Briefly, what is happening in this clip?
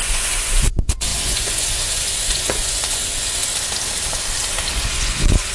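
Raw seasoned lamb steaks sizzling in a hot frying pan as they are laid in one at a time with tongs. The sizzle swells each time a fresh piece goes in, and the tongs knock now and then against the pan.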